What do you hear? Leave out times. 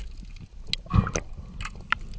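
Underwater sound picked up by a diver's camera: water moving and bubbling, broken by irregular sharp knocks and clicks.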